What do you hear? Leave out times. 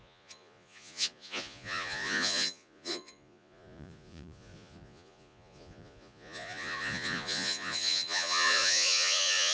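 Spinning reel's drag buzzing as a hooked fish runs and pulls line off the spool. It comes in short bursts early on.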